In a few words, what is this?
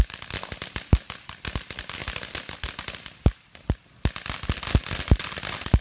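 firework fountain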